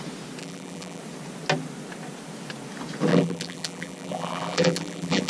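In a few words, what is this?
fish handling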